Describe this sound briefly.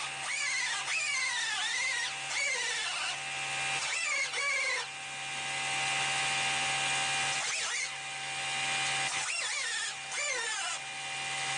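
Sander with a 36-grit disc grinding paint off small hail dents down to bare metal, its whine sliding up and down in pitch as it is pressed onto and lifted off each spot.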